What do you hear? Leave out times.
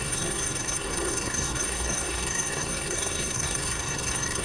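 A steady, high-pitched ringing tone over a faint hiss, unbroken and alarm-like.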